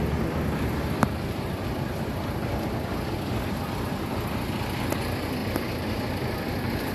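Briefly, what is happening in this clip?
Truck engine running steadily with a low hum, with a few short knocks through it.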